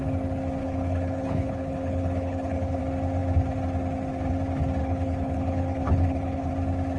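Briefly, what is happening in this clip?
Hyd-Mech S-20A Series II horizontal bandsaw running in its automatic cycle: a steady hum from its motor, hydraulics and blade.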